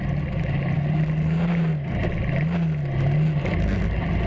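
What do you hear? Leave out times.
Kart cross off-road buggy engine running under way, heard from on board.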